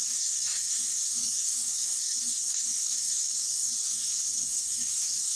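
Onion, bell pepper and bacon sizzling steadily in a frying pan, with a sharp click about three seconds in.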